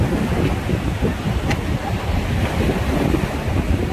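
Small waves breaking and washing up a sandy shore, with wind buffeting the microphone in gusts. A short click comes a little before halfway through.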